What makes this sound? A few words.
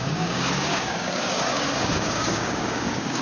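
off-road vehicle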